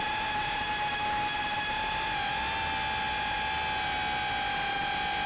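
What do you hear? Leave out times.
The quadcopter's four DYS 1306 4000KV brushless motors spinning 3-inch Gemfan Flash props, picked up by the onboard camera: a steady high-pitched whine over a hiss.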